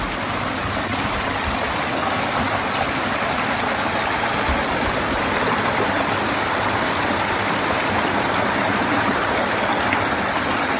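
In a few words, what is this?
stream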